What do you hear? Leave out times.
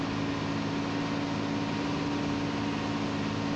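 Old truck's engine pulling steadily in first gear up a long hill, heard from inside the cab: an even engine drone that hardly changes pitch.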